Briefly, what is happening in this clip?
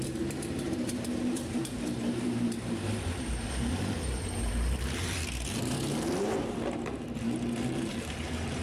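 Porsche 908/3's three-litre flat-eight racing engine, first running at a wavering raised idle while the car stands still.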